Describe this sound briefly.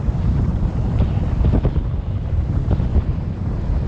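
Wind buffeting the microphone during a fast recumbent-bike descent, over a steady low rumble, broken by several short sharp knocks.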